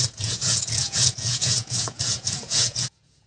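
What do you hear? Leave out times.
Stone roller scraping back and forth on a flat grinding stone (sheel and nora), grinding mustard seeds, poppy seeds and green chillies into a paste.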